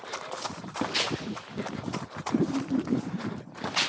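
Quick running footsteps crunching on gravel: an uneven patter of steps.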